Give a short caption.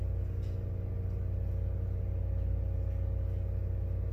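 Steady low machine hum with several constant tones, from electrical bench equipment running.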